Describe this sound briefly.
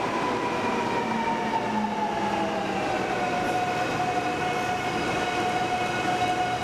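Korail 351000-series electric train pulling into an underground station: a steady rumble of wheels on rail.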